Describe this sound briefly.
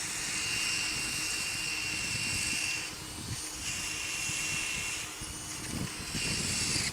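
Hand ice auger drilling into river ice: the cutting blades scrape and grind through the ice in long steady runs, with a faint thin whine above the hiss.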